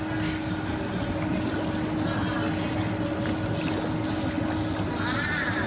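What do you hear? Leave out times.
Baby spa tub's air-bubble jets running.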